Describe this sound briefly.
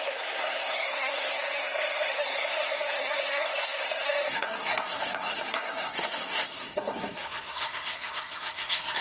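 A spinning sanding drum hums steadily while it sands the edge of a plywood disc.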